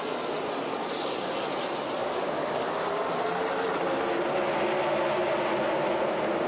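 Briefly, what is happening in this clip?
A pack of NASCAR Cup Series stock cars accelerating hard on a restart. Their pushrod V8 engines make a dense, steady sound, with engine notes gliding up and down.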